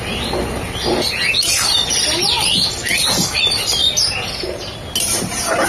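Small birds chirping, with a few knocks and scrapes of a metal spatula in a wok as the curry is stirred.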